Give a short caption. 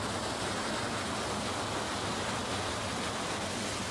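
Monatiquot River whitewater rushing over boulders and a rock ledge in rapids.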